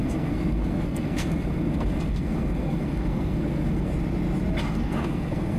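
Steady low rumble inside the passenger cabin of a Boeing 737-800 taxiing, its CFM56 jet engines running at low taxi thrust, with a few faint ticks.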